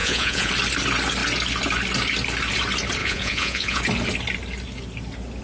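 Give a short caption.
Top-load washing machine agitating a load of white laundry in water.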